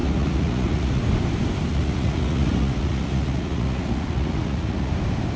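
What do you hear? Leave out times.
Heavy ocean surf breaking over rocks: a steady, dense rumble of crashing waves and churning foam.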